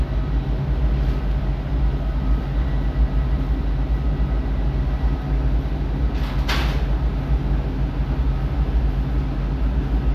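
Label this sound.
machinery rumble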